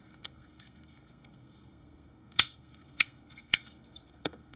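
Sharp plastic clicks, four in a row a little over half a second apart from just past the middle, as a rocker switch is pushed back into a Power Wheels F-150 shifter housing.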